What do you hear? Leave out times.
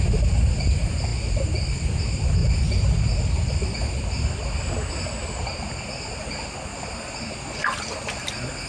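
Steady high-pitched chorus of jungle insects chirring without a break.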